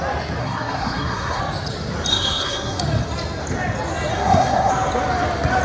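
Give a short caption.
Basketball thudding on a hardwood gym floor during a game, with a few short high sneaker squeaks, over indistinct voices and shouts echoing in a large gym.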